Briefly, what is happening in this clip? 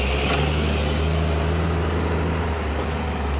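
Hydraulic crawler excavator's diesel engine running loudly under load as its bucket digs into earth, the engine note shifting up and down as the arm works.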